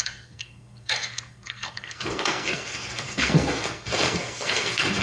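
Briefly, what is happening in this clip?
Two cats play-fighting on a tile floor: scattered, irregular clicks of claws skittering on the tiles and the rustle and crinkle of a white wrapping sheet under them as they scuffle.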